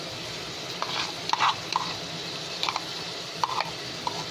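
Split moong dal tipped and scraped from a plastic bowl into a steel pressure cooker, giving a few light taps and scrapes over a steady soft sizzle of oil heating under the lentils.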